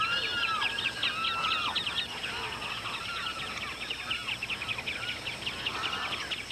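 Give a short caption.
A dense chorus of many birds calling, with many short calls that rise and fall in pitch, overlapping one another.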